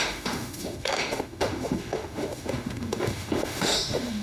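A few sharp knocks and clicks, roughly a second apart, the first the loudest.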